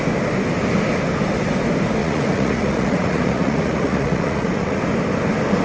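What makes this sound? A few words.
ocean waves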